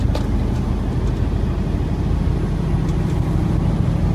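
Diesel engine and road noise inside the cab of a 2014 Freightliner Cascadia semi truck under way, a steady low drone.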